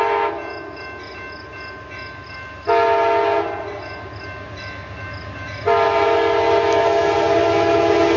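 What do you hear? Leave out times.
Amtrak passenger train's horn sounding two long blasts, a short one and a final long one: the grade-crossing signal.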